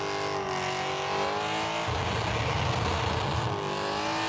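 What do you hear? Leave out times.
Supercharged LS V8 in a Holden Commodore held at high revs during a burnout, its note dipping and climbing again several times as the throttle is worked, over the rush of spinning tyres.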